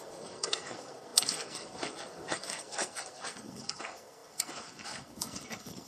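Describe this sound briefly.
Eggs frying in a skillet on a small titanium wood-burning tent stove: a light sizzle with many irregular sharp pops and crackles.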